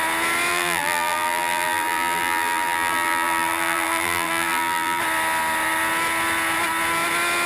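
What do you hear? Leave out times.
Sport motorcycle engine running at high revs at speed, heard from onboard.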